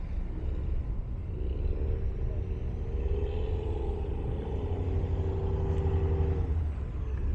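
Heavy engines running with a deep, steady rumble. A higher engine note swells in about one and a half seconds in, holds, then drops away near the end.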